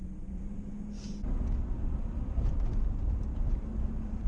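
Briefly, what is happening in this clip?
Pickup truck on the move, heard from inside the cab.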